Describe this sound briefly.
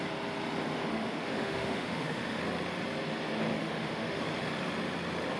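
Vermeer stump grinder running, its cutting wheel grinding into a tree stump: a loud, continuous mix of engine and cutting noise.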